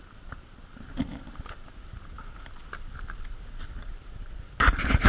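Footsteps and scuffing on loose shale rock, as scattered knocks and clicks, then a louder cluster of knocks and rubbing about four and a half seconds in.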